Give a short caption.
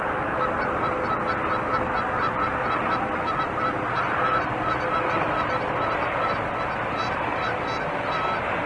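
Steady outdoor background noise with faint, repeated calls of distant birds running through it.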